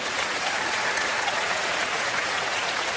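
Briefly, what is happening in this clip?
Audience applauding, a steady even clapping that lasts throughout.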